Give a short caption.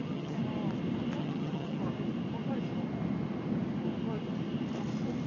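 Cabin noise of a Shinkansen bullet train running at speed.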